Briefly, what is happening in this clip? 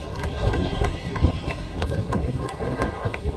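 Crowd of spectators shouting and cheering, with long, loud held yells.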